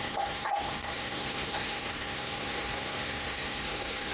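Ground beef, onions, carrots and celery sizzling steadily in a frying pan, with a few short clinks in the first second.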